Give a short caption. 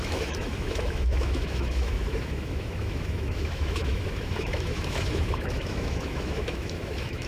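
Wind buffeting the microphone in a low, uneven rumble, over small sea waves lapping and sloshing against shoreline rocks, now and then briefly a little louder.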